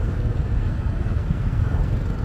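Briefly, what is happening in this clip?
Motorbike and car traffic passing on a city street, with a steady low rumble and people's voices mixed in.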